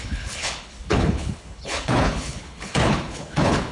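Basketball bouncing on the floor four times at uneven intervals. Each thud echoes briefly off the corrugated iron walls of the shed.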